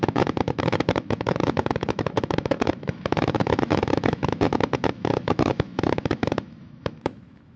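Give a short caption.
Fireworks starmine barrage.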